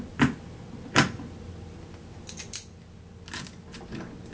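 Steel hex key clicking and tapping against the central mounting screw of a sander's backing pad as it is fitted into the screw head and turned. The clicks are light and separate, with a small quick cluster about halfway through.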